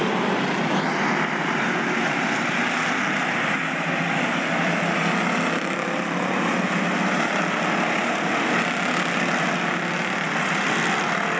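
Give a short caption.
A field of V8 enduro stock cars racing, their engines running loudly together as one steady mass of noise, with faint rises and falls in pitch as cars pass.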